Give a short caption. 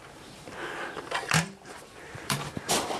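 Weihrauch HW99S .22 break-barrel air rifle being cocked and loaded by hand.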